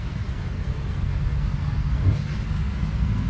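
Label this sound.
background noise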